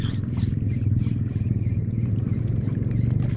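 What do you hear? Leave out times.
Daiwa Sweepfire 3000 spinning reel cranked steadily to retrieve a lure: an even, low whir with faint clicking.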